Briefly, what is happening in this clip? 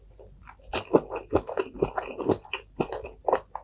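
Close-miked chewing of crispy pork and fried rice.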